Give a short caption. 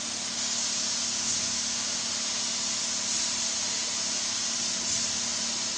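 Compressed-air spray gun hissing steadily as it sprays colour onto a wooden door.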